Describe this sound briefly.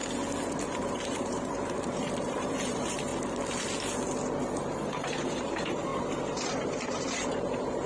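JCB 3DX backhoe loader's diesel engine running steadily under load as the backhoe digs and lifts a bucket of earth.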